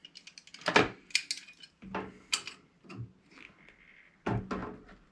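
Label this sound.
hand tools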